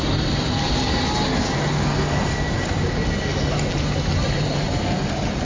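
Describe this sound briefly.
Steady low rumble of city traffic, with voices of passers-by in the background.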